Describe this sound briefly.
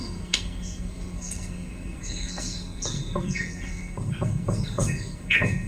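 Hushed, near-silent room tone with faint scattered bird chirps and tweets and a few faint, sharp taps, over a steady low hum.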